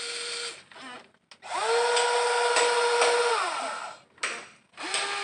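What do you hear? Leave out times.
Electric gear motors of a WLtoys 16800 RC toy excavator whining in short bursts, starting and stopping over and over as the boom, arm and bucket move.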